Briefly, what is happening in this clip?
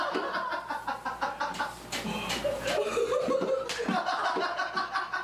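Several men laughing hard together, with a few sharp smacks mixed in.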